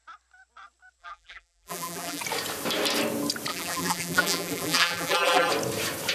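Water pouring and splashing into a metal basin, starting about one and a half seconds in. Before it, near silence with faint quick call notes repeated about four times a second.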